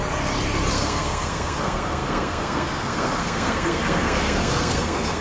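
Steady outdoor background noise: a low rumble with hiss, with no distinct events.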